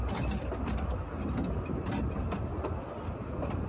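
2 ft narrow-gauge railway carriage running along the track, its wheels clicking irregularly over the rail joints a few times a second, with wind buffeting the microphone as a low rumble.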